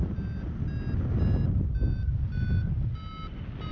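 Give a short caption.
Paragliding variometer giving its climb tone.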